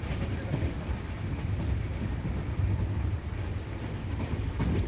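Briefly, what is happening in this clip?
Steady low rumble of a moving passenger train heard from inside a sleeper coach, with a few faint knocks from the carriage.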